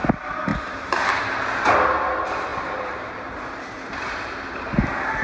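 Ambience of a team game in play: a steady wash of background noise with a few dull thuds, one pair about a third of a second apart just after the start and another about five seconds in.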